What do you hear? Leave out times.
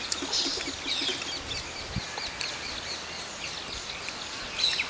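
Rural outdoor ambience: small birds chirping and calling throughout, with a few short knocks and clicks.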